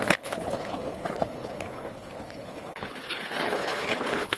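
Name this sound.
skateboard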